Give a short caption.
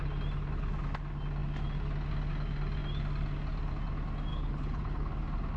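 A heavy truck's engine running steadily.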